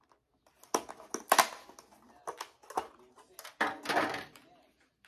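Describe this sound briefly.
Thin clear plastic sushi takeout container being opened and handled: the lid crinkles and snaps in several short bursts with pauses between.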